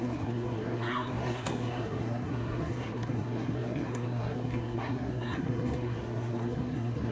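Dirt-track sport modified race car's engine idling steadily, a low even drone, with voices talking over it.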